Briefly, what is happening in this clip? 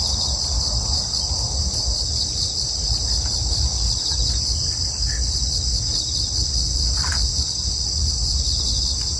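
Steady, high-pitched chorus of insects such as crickets chirring without a break, over a faint low rumble.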